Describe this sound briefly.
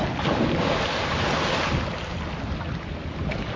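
A person jumps off a wooden dock into the lake.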